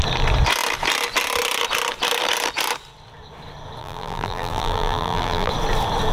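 Cordless impact wrench hammering in short bursts on the top nut of a removed front strut, with the spring still on it. This happens between about a half and two and a half seconds in, after which a faint steady sound slowly grows louder.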